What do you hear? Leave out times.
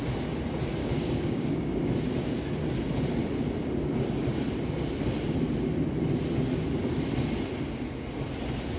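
Freight train of covered hopper wagons rolling steadily past at speed, a heavy continuous rumble with wheels clattering over the rail joints.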